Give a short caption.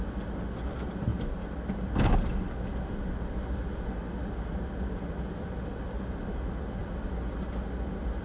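A steady vehicle rumble picked up by a dashcam microphone as a pickup truck moves past on snow.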